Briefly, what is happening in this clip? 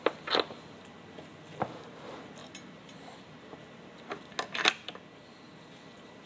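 Gloved hands handling a seat belt pretensioner clamped in a bench vise and its wiring, making small clicks and light metal taps.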